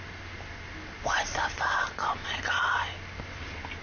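A woman whispering a few words into a close microphone through her hand over her mouth, for about two seconds starting a little after a second in; otherwise only a low steady hiss.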